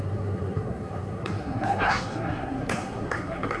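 A single sharp crack of a cricket bat striking the ball about one and a half seconds in, over a steady low hum of ground ambience, followed by a brief faint call from a voice.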